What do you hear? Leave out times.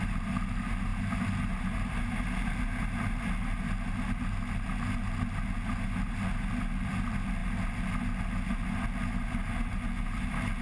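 Flex-wing microlight trike's pusher engine and propeller running steadily at cruise power in flight, a constant low drone with wind rushing over the microphone.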